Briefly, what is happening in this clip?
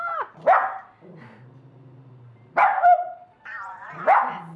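A puppy barking repeatedly: about a dozen short, sharp barks in uneven runs.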